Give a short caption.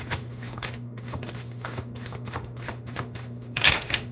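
Tarot cards being shuffled by hand: a run of quick flicks and taps.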